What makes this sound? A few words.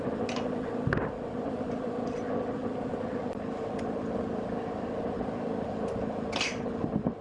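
miter saw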